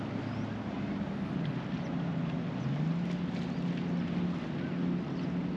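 Jet ski engine running, a steady drone whose pitch shifts and then rises about three seconds in and holds there.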